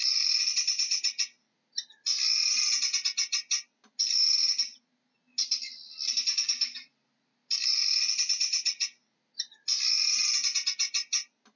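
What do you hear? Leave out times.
Helmeted guineafowl calling.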